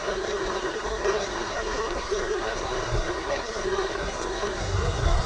Tallinn, Baltijaam chemical toilet - Tallinn, Baltijaam chemical toilet (recorded w/ kessu karu)
hidden sounds, chemical pay toilet outside Tallinns main train station